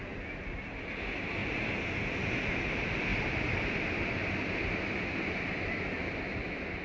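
Ocean surf breaking and washing up a sandy beach: a steady rushing that swells about a second in and eases a little near the end.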